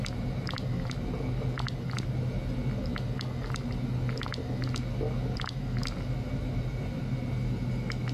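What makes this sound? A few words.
electrical hum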